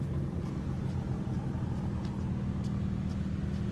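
Sports cars driving in a convoy: a steady low engine rumble with road noise.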